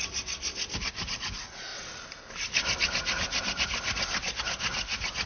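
A wooden friction-fire drill: the spindle is worked rapidly back and forth against a fireboard, giving a fast, even wooden rubbing with a short pause about two seconds in. The friction is grinding out a pile of hot wood dust on the way to a smoking ember.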